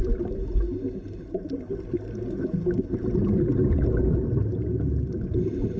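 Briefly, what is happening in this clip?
Muffled underwater sound of scuba divers' exhaled air bubbles: a steady low gurgling rumble.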